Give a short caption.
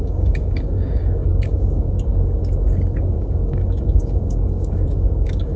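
Steady low rumble inside a car cabin, with faint scattered clicks and smacks from a person eating mac and cheese: a fork scraping the cup and chewing.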